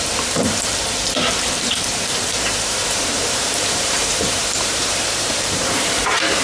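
Oil at about 160–170 °C sizzling and bubbling steadily around a basket of Mutzenmandeln (small almond-shaped dough pieces) deep-frying in a Tefal Oleoclean deep fryer. A few short sharp knocks break in, the clearest about a second in and near the end.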